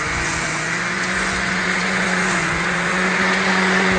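Small electric motor of a 3D-printed toy lawn mower spinning its plastic blades in grass: a steady hum with a hiss over it, dipping briefly in pitch about a fraction of a second in as the blades take load, then recovering.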